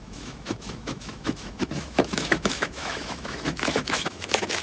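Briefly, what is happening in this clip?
Slime being pressed and squished by hand.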